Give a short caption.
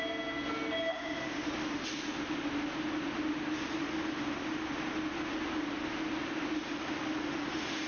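Bombardier-built MBTA Red Line subway car standing at the platform with a steady low hum from its equipment.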